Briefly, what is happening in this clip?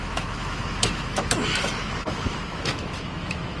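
A vehicle driving, with steady engine and road rumble and a few small knocks.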